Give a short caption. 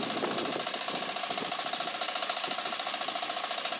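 Small engine of a walk-behind hand tractor (kuliglig) running steadily with a fast, even rattle while it pulls a plow through grassy soil.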